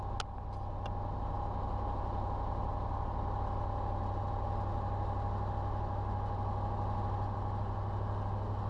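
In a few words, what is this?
truck engine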